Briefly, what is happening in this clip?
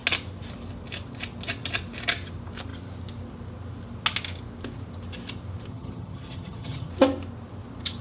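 Small screwdriver turning tiny Phillips screws out of an Oculus Quest 1 headset's internal frame, with scattered light clicks and ticks of the bit and of the plastic and metal parts being handled.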